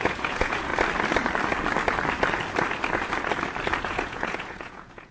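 Audience applause: many hands clapping, coming in quickly and fading out near the end.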